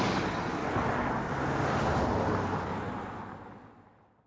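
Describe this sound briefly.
A car driving past.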